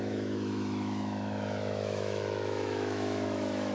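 A single-engine propeller light aircraft, the Quick Air Model 1 homebuilt bush plane, flying low overhead. Its steady engine-and-propeller drone carries a sweeping, phasing tone as it passes.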